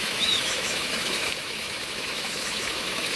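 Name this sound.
water splashing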